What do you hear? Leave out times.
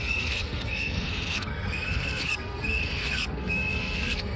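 Peregrine falcons calling.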